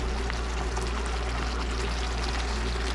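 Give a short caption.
Snapper in tomato-pepper sauce simmering in a frying pan: a steady bubbling sizzle with faint pops, over a low steady hum.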